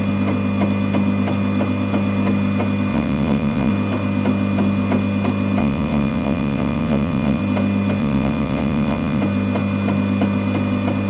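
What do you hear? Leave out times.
Small Proxxon milling machine running a home-made fly-cutter through a facing cut on a metal block: a steady motor hum and whine with a fast, even ticking from the cut.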